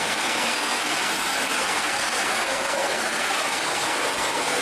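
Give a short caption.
Trucks passing on a wet road: tyres hissing through standing water over the diesel engines, a steady wash of noise.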